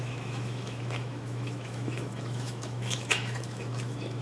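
A person biting into and chewing a fried chicken sandwich, with a few faint crunchy clicks, over a steady low hum.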